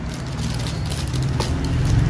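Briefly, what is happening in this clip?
Wrapping paper crinkling and rustling as a parcel is unwrapped by hand, with scattered small clicks and knocks.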